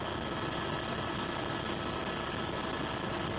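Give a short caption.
Helicopter in level flight heard from inside the cabin: a steady, dense rush of engine and rotor noise with several constant whining tones on top.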